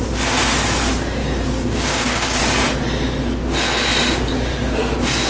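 A person blowing on hot depilatory wax on a wooden spatula to cool it so it won't burn her lip, four breathy puffs about a second and a half apart.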